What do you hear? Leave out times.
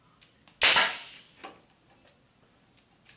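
Pneumatic staple gun firing staples into a cabinet side panel: four sharp shots.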